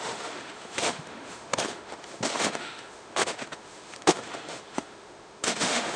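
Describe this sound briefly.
Footsteps crunching through about two and a half feet of snow, hard walking.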